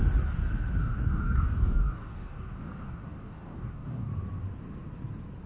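Motorcycle riding along a street, with heavy wind rumble on the microphone that drops off sharply about one and a half seconds in. A thin whine runs over it and slowly falls in pitch.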